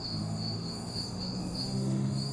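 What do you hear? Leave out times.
Rainforest insect chorus: one insect chirps over and over at a single high pitch in a steady, even rhythm, while fainter, higher buzzing from other insects comes and goes.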